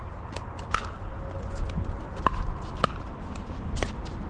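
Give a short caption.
Pickleball rally.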